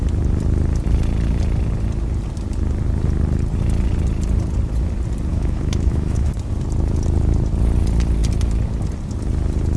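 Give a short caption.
Cats purring, a low continuous rumble that rises and falls in slow waves, with a fire crackling in scattered small pops over it.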